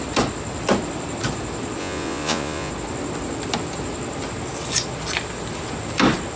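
Scattered light clicks and knocks of hardware and plastic parts being handled while a stabilizer is fitted to a car's rear wing. There is a sharper, louder knock near the end.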